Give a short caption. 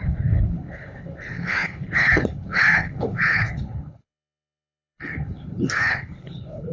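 A bird calling repeatedly.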